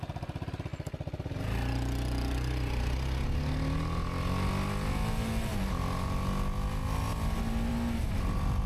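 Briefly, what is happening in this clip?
BMW G310R's single-cylinder engine accelerating up through the gears: the pitch climbs and drops back at each upshift.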